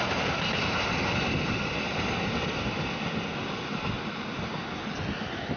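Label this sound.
train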